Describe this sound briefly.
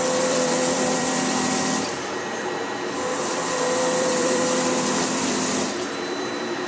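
Klingelnberg C29 bevel gear cutting machine dry-cutting a bevel gear without coolant: a steady machine hum under the hiss of the cut.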